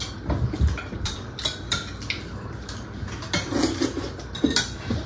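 Metal cutlery clinking and scraping against plates and bowls at a meal: scattered short clicks and light knocks at an irregular pace.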